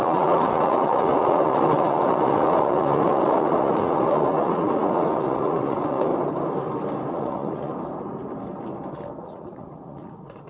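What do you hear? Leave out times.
HomeRight paint turntable (lazy Susan) spun hard by hand with a wet canvas on it.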